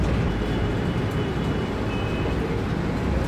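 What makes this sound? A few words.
bicycle spokes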